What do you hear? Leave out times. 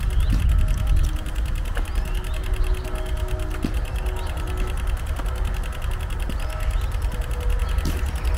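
Low rumbling noise on a handheld camera's microphone while walking outdoors.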